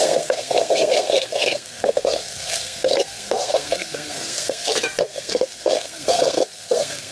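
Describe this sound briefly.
Long metal perforated ladle scraping and knocking against a metal kadai as onion and chilli-powder masala is stirred, each stroke ringing the pan, with the masala sizzling as it fries. The strokes come quickly and irregularly all through.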